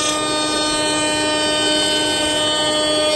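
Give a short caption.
CNC router spindle running at steady speed with a constant whine, its cutter carving a wooden bust turning on the rotary axis, with the rough hiss of the wood being cut.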